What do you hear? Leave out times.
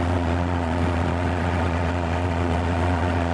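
Diesel engine of a Komatsu GD505A motor grader running steadily as it works the gravel.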